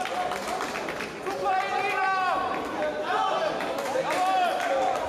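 Raised voices calling out from ringside in a large echoing hall during a boxing bout, with short sharp knocks scattered throughout.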